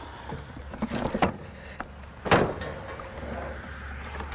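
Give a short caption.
Plastic knocks and clicks as wheels are being forced onto a Kärcher pressure washer by hand, with a few sharp knocks.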